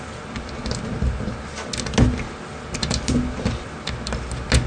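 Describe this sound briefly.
Small plastic building bricks clicking as they are handled and pressed together by hand. The sharp clicks come irregularly.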